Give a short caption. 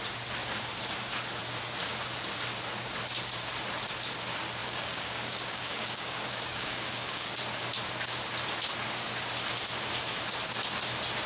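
Rain falling on a yard full of potted plants and stone steps.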